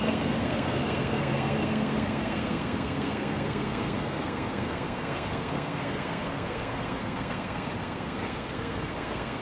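Steady rush of flowing water in a shallow pond stream, with a faint low hum that fades out about halfway through.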